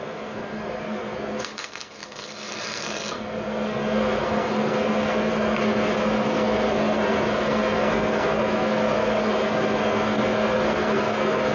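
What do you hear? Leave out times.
MIG welder arc crackling and hissing in three separate tack welds.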